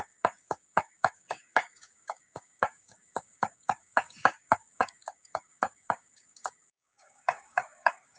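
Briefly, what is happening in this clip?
Stone pestle pounding red chilies and salt in a stone mortar.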